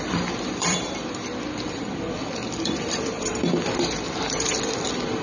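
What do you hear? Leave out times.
Glass bangles clinking on the wrist and against a steel mixing bowl as a hand kneads atta dough. Scattered sharp clinks with quiet between them.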